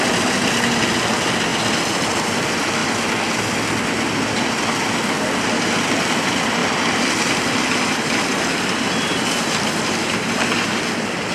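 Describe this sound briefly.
Fire hose streams spraying water onto a burning heap of garbage, a steady rushing hiss as the water hits the hot debris and turns to steam, with a steady low hum from an engine running underneath.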